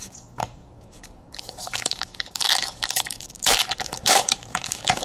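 A trading card pack wrapper being torn open and crinkled in several short, sharp bursts, with faint card handling before it.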